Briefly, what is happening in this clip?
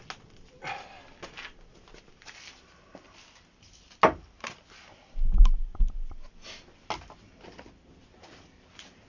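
Metal camp cookware and bottles clinking and knocking as they are handled and set down on wooden planks, with scattered clicks and a few louder thumps.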